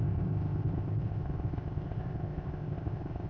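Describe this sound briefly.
Motorbike engine running at a steady speed while riding: a low, even drone with a fast, regular pulse.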